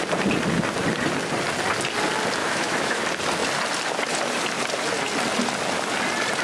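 Hail and heavy rain coming down hard: a dense, steady hiss full of small, sharp ticks of hailstones striking.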